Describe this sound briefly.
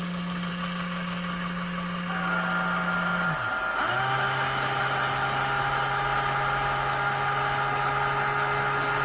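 RCBS ChargeMaster 1500 and Hornady Auto Charge electric powder dispensers running side by side, their trickler-tube motors whirring steadily as they dispense a powder charge.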